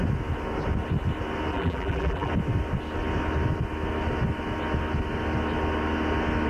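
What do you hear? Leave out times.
Motorboat engine running steadily at towing speed, a constant drone, with wind buffeting the microphone.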